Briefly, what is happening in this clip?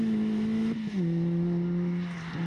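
Peugeot 206 rally car driven flat out: its engine is run at high revs, with the pitch stepping and dipping at gear changes.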